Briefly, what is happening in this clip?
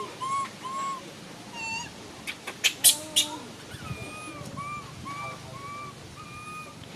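Baby macaque giving short, arched, whimpering coo calls over and over, a few at a time.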